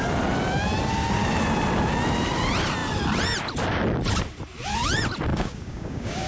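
FPV quadcopter's brushless motors (2306 size, about 1750 KV, on 6S) whining as they spin worn, slightly bent four-blade props. The pitch sweeps up and down sharply with repeated throttle punches, over a steady rush of wind.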